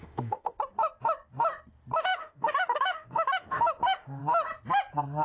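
Canada goose call blown by a hunter, a loud, fast run of short honks and clucks, about four a second, calling to geese flying over the decoys.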